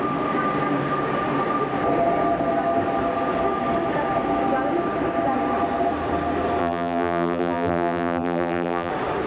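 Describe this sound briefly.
Commuter train at a station platform: a steady rumble.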